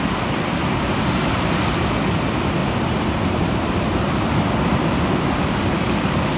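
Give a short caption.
Ocean surf on a sandy beach: waves breaking and washing up the shore in a steady rush of noise that swells and eases only slightly.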